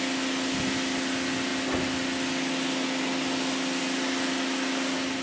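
AVA Smart P60 electric pressure washer running, a steady motor hum under the hiss of its water jet spraying a carpet car mat to blast off mud and loose debris.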